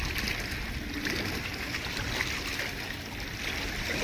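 Wind buffeting the microphone: a steady rumbling hiss.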